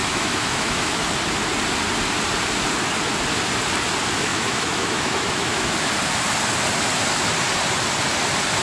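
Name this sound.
stream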